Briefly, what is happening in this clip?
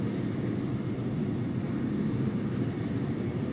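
Yellow Plasser & Theurer track-construction train of ballast hopper wagons and maintenance machines passing on the platform track: a steady low rumble of wheels on rails.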